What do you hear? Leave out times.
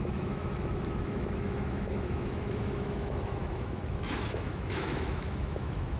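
Steady low outdoor rumble with a faint hum, from traffic or building machinery, with light footsteps of someone walking.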